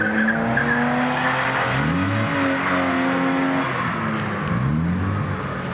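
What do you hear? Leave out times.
BMW drift car's engine revving up and down repeatedly as the car slides, with its tyres squealing on the asphalt.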